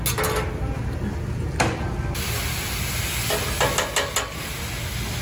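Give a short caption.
Liquid sizzling on a hot steel hibachi griddle. A metal scraper clicks and scrapes on the steel.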